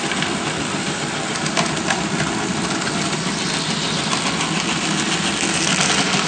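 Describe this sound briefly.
Model trains running on a layout: the steady whir of small electric locomotive motors and wheels rolling on track, with a few sharp clicks.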